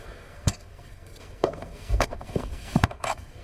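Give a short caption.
Plastic interior trim panel on a Chevrolet Cruze being pried off by hand and with a plastic trim tool: the retaining clips let go with several sharp snaps, and the panel scrapes and rustles against the console.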